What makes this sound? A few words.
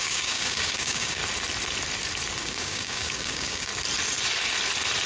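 frying pan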